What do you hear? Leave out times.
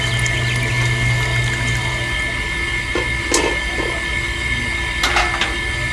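Small electric motor running steadily, driving the belt and rollers of a miniature roller press.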